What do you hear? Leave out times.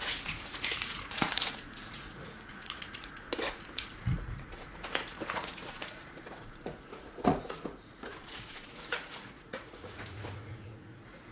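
Hands unwrapping and opening a Topps Tier One baseball card box: plastic wrap crinkling and tearing, with sharp clicks and knocks of the cardboard box handled on the mat, in irregular bursts.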